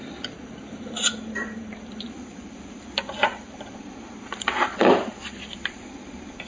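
A few small metallic clicks and knocks from spring-loaded alligator clips being snapped onto the electrodes of a nickel-plating bath. The loudest knock comes about five seconds in.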